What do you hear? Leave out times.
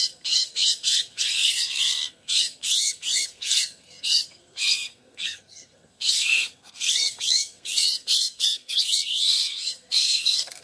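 A flock of Iberian azure-winged magpies calling, squabbling while they feed: a dense run of short calls in quick succession.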